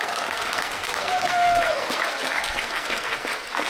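A street crowd applauding, a dense patter of many hands clapping, with a voice from the crowd calling out in one long held call partway through.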